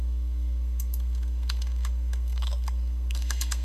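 Computer keyboard keys and mouse buttons clicking in scattered taps that bunch together near the end, over a steady low electrical hum.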